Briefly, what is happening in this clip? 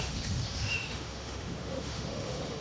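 Songbirds chirping and trilling in repeated short phrases.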